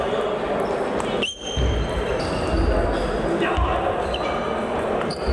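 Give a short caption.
Table tennis balls clicking off tables and bats, with many short pings at irregular intervals from the near rally and neighbouring tables. They sound over a steady murmur of voices, echoing in a large sports hall.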